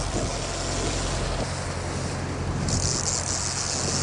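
Boat engine running with a steady low hum, under wind on the microphone and the wash of water; the hiss of wind and water swells about three seconds in.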